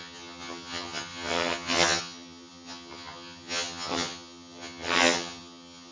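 Kitchen handling clatter: dishes, utensils and a drawer or cupboard being worked at a counter, heard as about half a dozen separate knocks and scrapes at irregular spacing.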